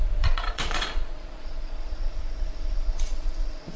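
A steel link bar being handled and set on a steel workbench: a cluster of sharp metal clacks and knocks about half a second to a second in, and another knock or two near the end, over a low steady rumble.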